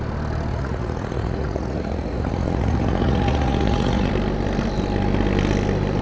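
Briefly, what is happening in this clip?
A vehicle engine running steadily.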